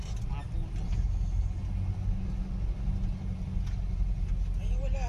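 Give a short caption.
Steady low engine and road rumble inside a moving vehicle's cabin. A few brief wavering pitched sounds come through.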